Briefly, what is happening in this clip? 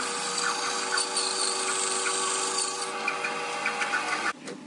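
Bandsaw running and cutting a curve through a softwood block: a steady motor hum under the hiss of the blade in the wood.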